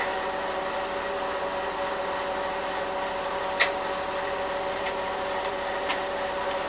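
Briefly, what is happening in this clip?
Slide projector running with a steady motor and fan hum.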